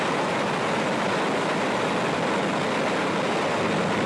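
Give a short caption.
The Shockwave jet truck's three Pratt & Whitney J34 turbojet engines running in place, a loud steady jet roar.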